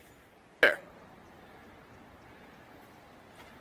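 A man's single short vocal exclamation about a second in, over faint steady outdoor background noise.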